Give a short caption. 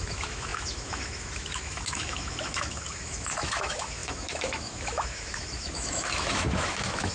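Water splashing and sloshing as a hooked crucian carp thrashes at the surface of a pond and is lifted out, with scattered sharp knocks and clicks of tackle and a landing net. A steady high-pitched insect drone runs underneath.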